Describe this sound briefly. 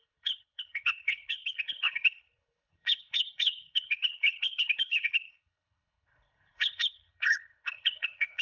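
Orange-spotted bulbul (cucak wilis) singing in repeated bursts of quick chattering notes.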